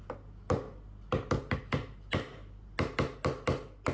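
Small orange plastic toy hammer striking a plaster dinosaur dig-kit egg: about a dozen sharp knocks in irregular quick runs, chipping the egg open.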